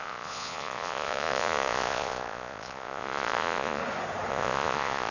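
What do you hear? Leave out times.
Cars passing on the road, heard as two rising and fading swells of tyre and engine noise.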